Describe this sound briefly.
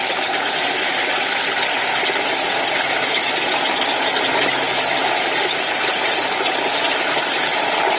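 Steady rushing noise like flowing water from a nearby stream, unchanging throughout.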